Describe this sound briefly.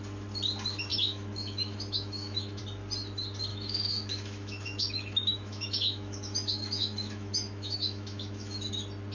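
Finch nestlings begging in the nest, a rapid run of thin, high cheeps that keeps on without pause while the adult feeds them. A steady low electrical hum runs underneath.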